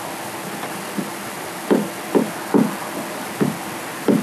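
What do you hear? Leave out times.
Plastic squeegee working slip solution out from under wet paint protection film on a car's hood.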